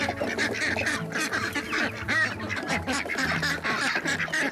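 A flock of domestic ducks quacking together in a busy, overlapping chatter as they are let out of their house and hurry down the ramp.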